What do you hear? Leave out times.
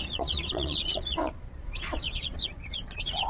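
Chicks peeping continuously in high, rapid cheeps, with a hen giving a few short clucks now and then. A few sharp clicks stand out.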